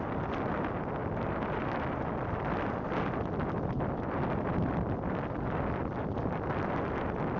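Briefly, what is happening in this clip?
Wind rushing over the microphone of a riding mountain biker's camera, with a continual clatter and rattle from the mountain bike rolling fast over a rough dirt trail.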